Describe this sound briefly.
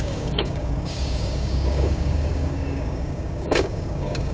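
Truck engine idling steadily.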